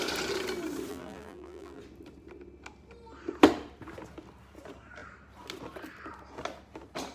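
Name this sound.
hoverboard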